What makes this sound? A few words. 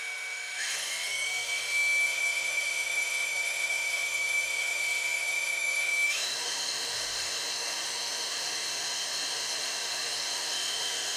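angle grinder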